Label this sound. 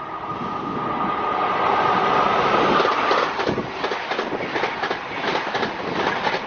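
train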